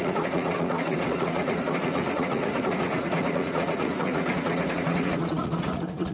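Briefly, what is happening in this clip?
Ford 861 Diesel tractor's freshly rebuilt four-cylinder diesel engine being started.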